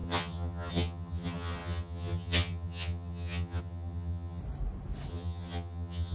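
A comb being pulled through a human-hair wig: faint, irregular rustling strokes, the sharpest about two and a half seconds in.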